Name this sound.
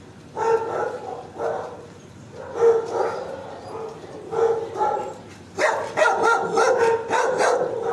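dog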